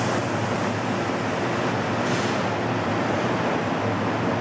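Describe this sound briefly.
MTR M-Train standing at an underground platform, giving a steady hum with several low tones.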